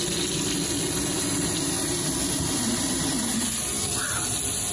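Single-handle kitchen faucet turned on to test the repair, running water steadily into a stainless steel sink.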